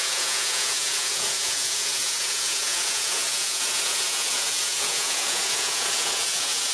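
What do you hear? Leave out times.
Plasma cutter torch cutting steel plate.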